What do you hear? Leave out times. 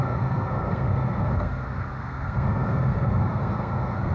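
Ferrari California's V8 exhaust note, heard from the rear of the car, cruising steadily at low speed.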